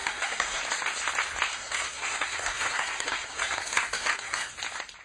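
Audience applauding, many hands clapping together in a dense, even patter. The applause cuts off abruptly near the end.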